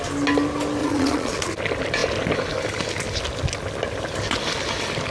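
Fish curry sizzling and bubbling in a pot over the fire as it is stirred, with frequent sharp clicks of a spoon against the pot.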